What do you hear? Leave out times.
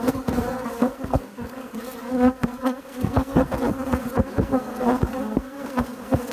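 Honeybees from an open hive buzzing, a steady hum. Frequent short clicks and knocks run over it.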